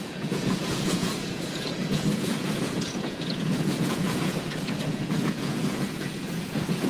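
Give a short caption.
Coal train's gondola cars rolling past at close range: a steady rumble of steel wheels on rail, with repeated clicks as the wheels cross rail joints.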